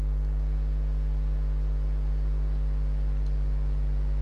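Steady low electrical mains hum with a stack of evenly spaced overtones, holding level throughout, picked up by the recording setup.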